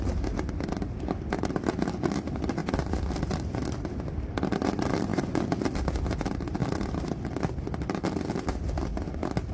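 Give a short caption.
A dense barrage of aerial firework shells bursting in rapid, overlapping succession, a continuous rumble of bangs and crackle with no pauses.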